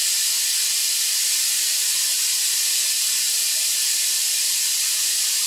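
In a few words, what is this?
hiss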